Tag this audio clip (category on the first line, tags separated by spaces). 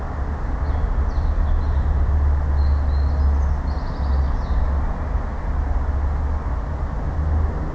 Soundscapes > Nature
nature phenological-recording raspberry-pi soundscape field-recording natural-soundscape alice-holt-forest meadow